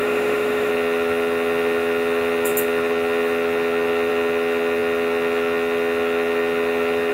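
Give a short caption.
Steady electrical hum: a buzzy mains-type drone made of many even tones that holds unchanged throughout.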